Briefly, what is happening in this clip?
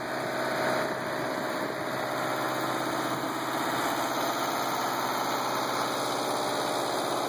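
Cross-roll pipe straightener running: a steady mechanical drone from its drive and rolls, with a low, even hum under it.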